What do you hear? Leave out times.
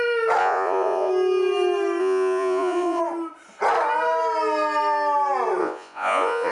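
Basset hound howling.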